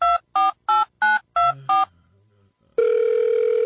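Touch-tone phone keypad beeps dialling a number, short two-note beeps about three a second. After a short pause, a steady phone tone, the ringback of the call going through, starts about three seconds in.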